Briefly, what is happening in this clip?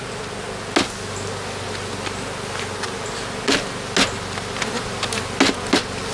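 Honeybees humming steadily around an open hive, with six sharp knocks of wooden hive parts and a queen excluder being handled and set down.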